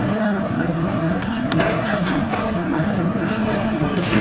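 Steady hum of kitchen machinery holding a constant tone, with a scattering of light clinks and scrapes of a serving utensil on the pot and dish as stew is dished up.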